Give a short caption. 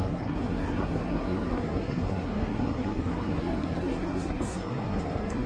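Steady rumble and rush of engine and airflow noise heard in an airliner's cockpit in flight.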